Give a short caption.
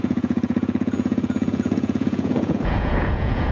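Motorcycles running on the move, heard in several short clips cut together. The first stretch carries a steady engine note.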